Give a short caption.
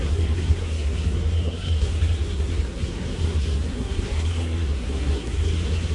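Sea Ray Sundancer's MerCruiser 7.4 inboard V8 running at slow cruising speed, a steady low rumble, with water washing and trickling along the hull.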